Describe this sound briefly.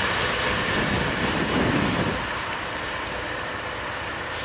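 BNSF diesel locomotive and train passing close by: engine noise and the clatter of wheels on rails build up, peak with a thin whine as the locomotive goes past.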